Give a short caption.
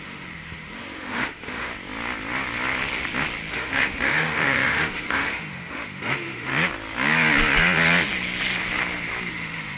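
Dirt bike engine revving up and dropping back again and again as it is ridden hard over a dirt track, with scattered knocks.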